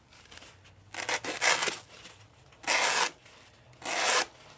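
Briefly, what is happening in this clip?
The thin blade of a Smith & Sons Shoal fixed-blade knife slicing through a foam pool noodle.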